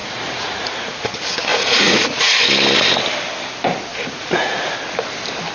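A short breathy vocal sound, like a snort or soft laugh with a brief hum, about one and a half seconds in. It is followed by a few light clicks and knocks as the slipped clay beaker is lifted off the wheel and handled.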